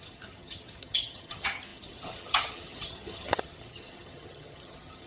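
Eating noises: a handful of short, sharp clicks and smacks of chewing and handling food, spread over a few seconds, over a low steady hum.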